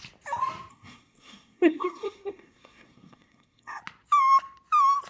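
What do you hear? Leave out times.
A Japanese Chin dog's excited, chattering vocalizing.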